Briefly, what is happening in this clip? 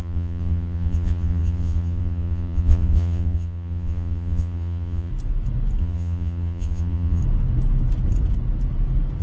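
Dacia Sandero Stepway 1.5 dCi four-cylinder turbodiesel being driven, heard inside the cabin: a steady low rumble of engine and road noise.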